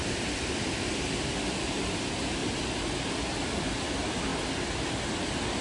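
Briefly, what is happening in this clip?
Steady rushing of water pouring over a stepped river weir, an even unbroken roar.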